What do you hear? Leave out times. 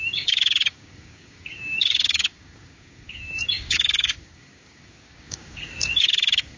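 Female prenjak (prinia) calling over and over: a short hooked note.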